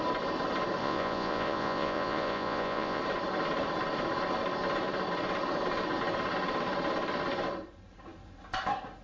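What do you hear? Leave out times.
Food processor running at high speed with its metal blade, mixing flour and boiling water into dough.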